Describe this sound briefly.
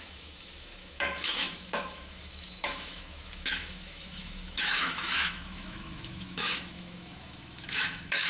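Fried rice sizzling in a clay pot while a utensil scrapes and knocks against the pot in irregular strokes as the rice is stirred gently round the edges.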